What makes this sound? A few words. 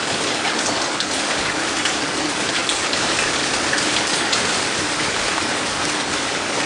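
rain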